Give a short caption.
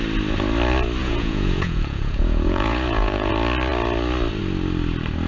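KTM 525 XC dirt bike's four-stroke single-cylinder engine, ridden hard on a motocross track.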